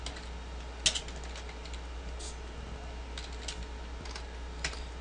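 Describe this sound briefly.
Computer keyboard keys clicking irregularly as a short phrase is typed.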